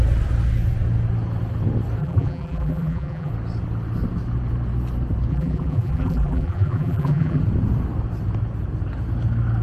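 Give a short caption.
Road traffic rumbling along a city street.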